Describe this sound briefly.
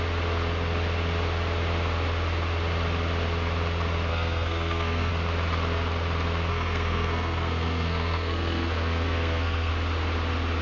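Cessna 152's four-cylinder Lycoming engine and propeller droning steadily in flight, heard inside the cockpit, with a deep hum and the same level throughout.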